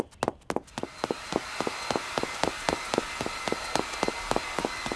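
Rapid high-heel footsteps clicking on a hard floor, about five steps a second, over a steady background hiss.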